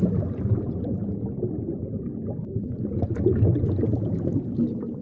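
Low, steady underwater rumble of moving water.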